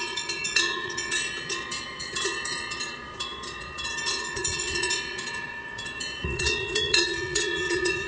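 Cowbells on grazing cows clanking irregularly, their tones ringing on between strikes. Near the end a call slides down in pitch.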